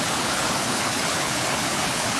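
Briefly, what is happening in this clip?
Steady rushing of white water from the Nunobiki Falls cascading over rock, dipping briefly in level a few times.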